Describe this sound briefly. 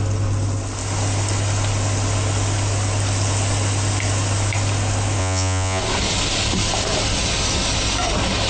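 Egg-and-flour-coated potato sticks deep-frying in hot pork lard in a frying pan.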